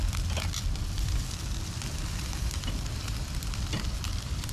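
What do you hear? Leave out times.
Food sizzling on a grill.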